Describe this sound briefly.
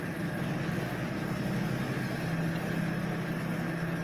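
Metal lathe running while cutting the teeth of a spur gear blank: a steady machine hum with a constant high whine above it, swelling slightly mid-way, and a few faint ticks.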